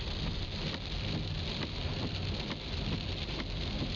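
Rain hitting a car's roof and windscreen, heard from inside the cabin, over the car running and its tyres on a wet road, with scattered sharp drop ticks.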